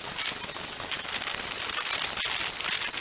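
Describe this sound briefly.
Hurricane rain and wind noise on an outdoor security camera's microphone, heard as dense, irregular crackling and ticking.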